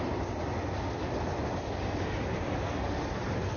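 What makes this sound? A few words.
freight train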